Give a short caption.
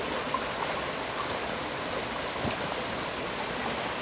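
Shallow rocky creek running over stones: a steady rush of water, with a few faint scattered ticks.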